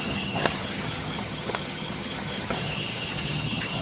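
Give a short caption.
Night insects calling in repeated bursts of fast, evenly pulsed chirps at a high pitch, with scattered clicks and footsteps on dirt.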